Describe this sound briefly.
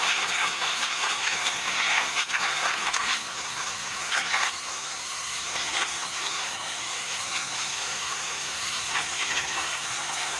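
Running noise heard inside a train cab at speed, sped up by the four-times timelapse.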